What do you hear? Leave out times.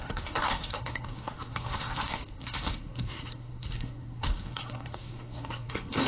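Packaging of a sealed Bowman Chrome trading-card box being torn open and handled: irregular plastic crinkling and tearing with scattered sharp crackles, over a faint steady low hum.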